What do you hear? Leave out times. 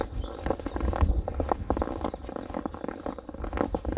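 Footsteps on a thin layer of snow as someone walks on steadily, over a low rumble.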